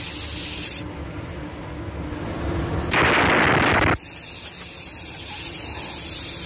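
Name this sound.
spray gun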